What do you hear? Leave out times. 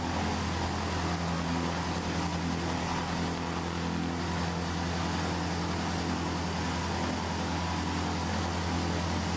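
Piston engine and propeller of a newly built Van's RV kit aircraft running on the ground during its first engine runs.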